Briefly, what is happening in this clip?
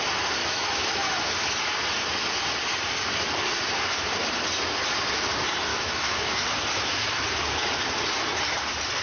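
Mine-train roller coaster cars running along the track, a loud, steady noise of the train in motion.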